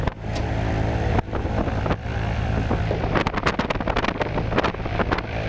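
Single-engine light aircraft's piston engine and propeller running steadily, a low drone. Propeller wash buffets the microphone in rapid gusts from about halfway through, and there are a couple of short knocks near the start.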